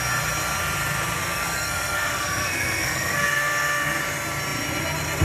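Steady mechanical drone of a running machine, with one sharp knock about five seconds in.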